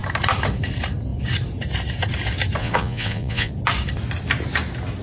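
Small metal parts and tools being handled at a motorcycle's aluminium primary case: light clicks, clinks and rubbing, with two sharper clicks about half a second and about four seconds in, over a steady low hum.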